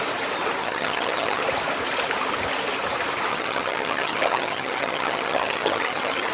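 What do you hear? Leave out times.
Small, shallow creek flowing over a stony bed: steady running water.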